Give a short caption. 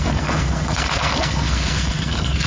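Intermittent splashing and rustling as hands grope through shallow muddy water and grass, feeling for fish, in several short bursts over a steady wind rumble on the microphone.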